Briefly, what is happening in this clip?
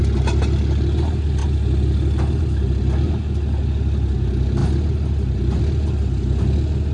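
Tow truck's engine running with a steady low rumble, with scattered metal clicks and clanks from the wheel-lift as the car is hooked up for towing.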